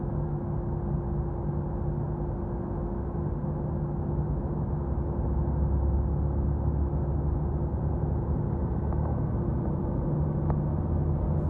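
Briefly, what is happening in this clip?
KiHa 66 diesel railcar running, heard from inside the car: a steady rumble of engine and wheels on the rails with a constant hum.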